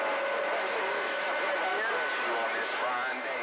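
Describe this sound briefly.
CB radio receiving on channel 28: a steady hiss of band static with long, steady whistle tones from other carriers on the channel, and weak, garbled voices warbling through the noise.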